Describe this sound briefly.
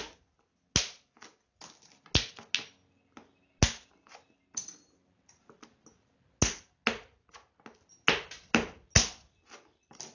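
Flintknapping: a striking tool hitting the edge of a Georgetown flint biface, giving sharp, irregular clicks as flakes come off, with a few quick runs of light taps.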